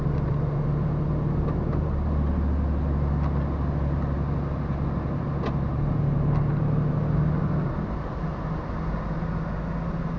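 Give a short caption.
Truck's diesel engine running on the move, a steady low drone whose pitch shifts up and down a little as engine speed changes, over road noise.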